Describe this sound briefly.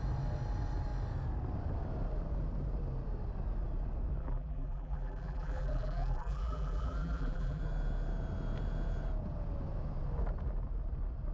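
Traxxas Mini Revo 1/16 brushless RC truck driving on sand, heard from on board: the electric motor whines, its pitch rising and falling several times as it speeds up and slows, over a heavy low rumble.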